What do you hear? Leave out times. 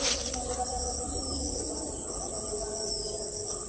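Insects trilling steadily at a high pitch.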